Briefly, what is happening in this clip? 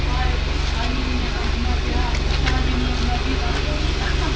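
Car engine idling steadily with a low, even hum, with faint indistinct voices over it.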